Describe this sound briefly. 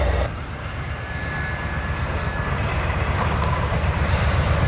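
VIA Rail passenger trains passing at speed: a steady rumble of wheels on rail.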